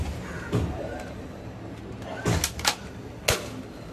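Hollow plastic clicks and knocks from a red plastic toy rifle being turned over in the hands: soft knocks at first, then three quick clacks a little past halfway and one sharp clack soon after.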